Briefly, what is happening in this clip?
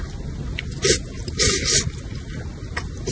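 Wide sauced noodles slurped from a bowl held at the mouth.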